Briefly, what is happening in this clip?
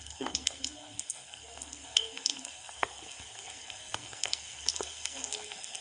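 Besan gatte (gram-flour dumplings) frying in hot oil in a kadhai.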